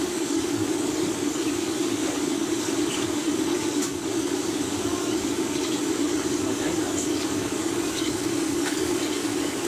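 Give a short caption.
Hot oil in a large wok sizzling steadily as a giant parotta deep-fries, with scattered small crackles.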